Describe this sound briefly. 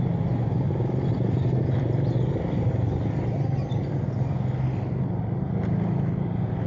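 Motorcycle engine running at a steady cruise, with road noise and other motorbikes and cars in the traffic around it.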